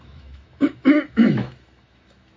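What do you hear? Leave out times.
A man clearing his throat.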